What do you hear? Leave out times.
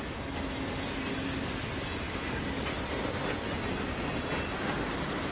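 Union Pacific freight train's boxcars rolling past, a steady rumble of steel wheels running on the rails.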